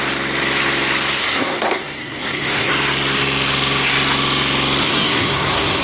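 Kioti compact tractor's diesel engine idling steadily, with a sharp knock about one and a half seconds in.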